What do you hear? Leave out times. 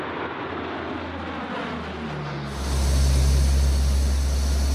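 Lockheed C-130 Hercules turboprop engines as the aircraft passes low overhead.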